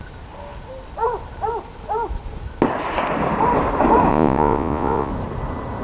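Hunting hounds baying, a few calls in quick succession, then a single gunshot about two and a half seconds in that echoes and rolls around the valley for several seconds while the hounds keep baying under it.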